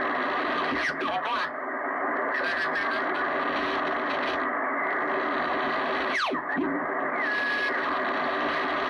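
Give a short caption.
Receiver audio from a Kenwood TS-440S HF transceiver being tuned across the band through a BHI NEDSP1061 DSP filter: steady band noise held to a narrow voice-width passband.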